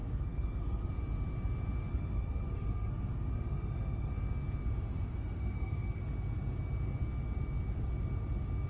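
Electric motor of a Joey wheelchair lift running steadily as it raises a WHILL power wheelchair, heard from inside the van's cabin: a faint steady whine over a low hum.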